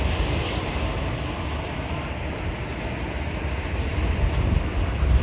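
Wind rumbling on the microphone: a steady, fairly loud low rumble with a hiss of open-air background noise over it.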